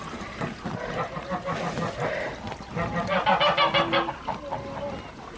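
Geese honking, with a quick run of loud honks a little past the middle.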